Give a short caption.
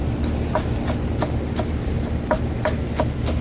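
Cleaver-style kitchen knife chopping green onions on a plastic cutting board.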